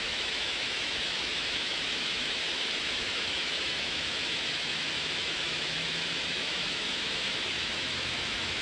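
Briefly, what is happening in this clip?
Lancework firework picture burning with a steady, even hiss from its many small lances.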